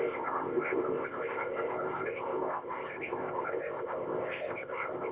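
A clan of spotted hyenas giggling and whooping together in a dense chorus of overlapping, rapid rising-and-falling calls. This is the excited giggling of hyenas mobbing a lion.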